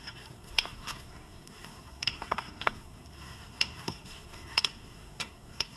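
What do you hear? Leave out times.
Small wheel-cleaning brush scrubbing the foam-soaped spokes and rim of a car wheel, in many short, irregular strokes.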